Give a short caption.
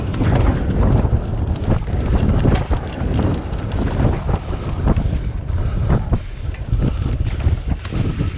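Wind buffeting the microphone of a cyclocross bike's onboard camera while riding, with frequent short rattles and knocks as the bike rolls over a rough dirt track.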